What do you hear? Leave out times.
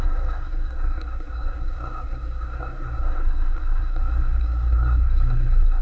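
Car driving slowly on an ice-covered road, heard from inside the cabin.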